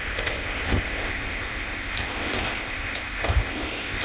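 A few faint, scattered computer mouse clicks over a low steady hum.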